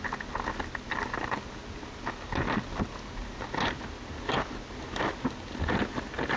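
Plastic courier mailer bag being handled and pulled open by hand: a run of short, sharp crinkles and crackles of plastic, lighter at first and louder from about two and a half seconds in.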